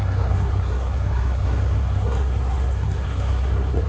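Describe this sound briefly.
Tractor diesel engine running steadily while it pulls a cultivator across a field.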